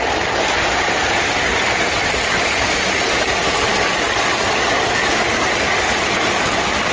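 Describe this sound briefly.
Lego trains running on plastic track: a steady rolling clatter of plastic wheels with a few faint clicks scattered through.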